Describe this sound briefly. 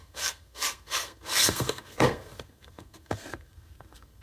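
Cardboard packaging being handled: a thin cardboard inner box slid out of its printed retail box and its flaps opened, with irregular rubbing and scraping and a few sharp taps, broken by short pauses.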